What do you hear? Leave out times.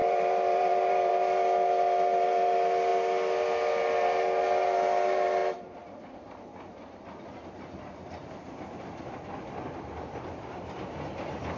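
Steam locomotive whistle.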